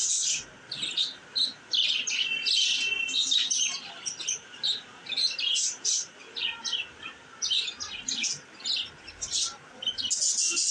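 Several budgerigars chirping together: a dense, busy run of short, high chirps with brief gaps between them.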